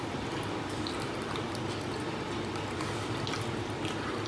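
Clear baijiu liquor trickling in a thin stream from a glass bottle into a small bowl: a faint, steady trickle with small drips.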